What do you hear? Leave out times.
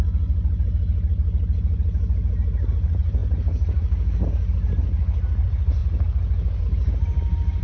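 Cobra 1160 motorboat's engine running steadily while cruising, a loud, even low rumble.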